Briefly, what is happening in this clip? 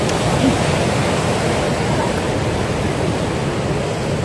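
Steady wash of ocean surf with wind buffeting the microphone.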